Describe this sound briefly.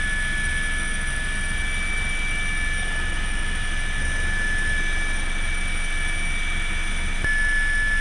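Eurocopter UH-72A Lakota helicopter's twin turboshaft engines and main rotor running, a steady high turbine whine over a dense rotor noise.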